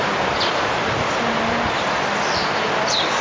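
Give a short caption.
Small birds chirping.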